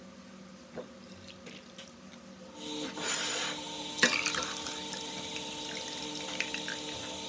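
Cloudy rinse water being poured off soaked split peas from one glass bowl into another, a trickling pour that starts about three seconds in. A sharp clink of glass on glass comes about a second later.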